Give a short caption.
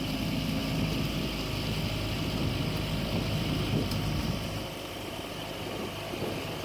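Small outboard motor on a boat running at low speed alongside a rowing shell, its pitch stepping up and down a few times as the throttle is eased and opened.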